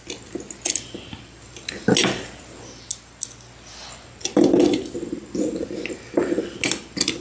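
Scattered light clicks, taps and rattles of small metal parts being handled as a Yamaha outboard carburetor's float and needle are fitted. A screwdriver works a small screw into the carburetor body.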